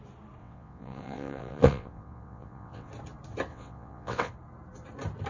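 A sharp knock on a tabletop about one and a half seconds in, then a few lighter clicks: small beading items and strands being handled and set down on the table.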